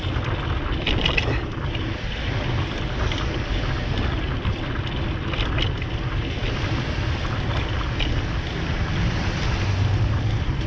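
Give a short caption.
Wind buffeting the microphone of a camera on a moving bicycle, a steady low rumble, with a few sharp clicks scattered through it.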